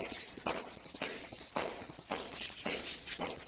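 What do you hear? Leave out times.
Caged blue nuthatch (rambatan doraemon) calling.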